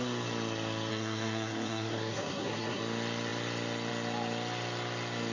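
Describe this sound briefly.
Portable fire pump engine revved hard.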